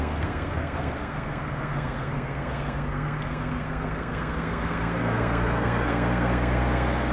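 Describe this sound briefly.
Road traffic heard from a moving bicycle: cars running past over a steady low rumble.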